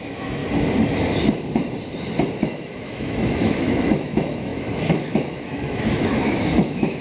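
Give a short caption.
285 series sleeper electric multiple unit pulling out and passing close by, its wheels clattering over the rail joints in a continuous run of clicks under a steady rumble.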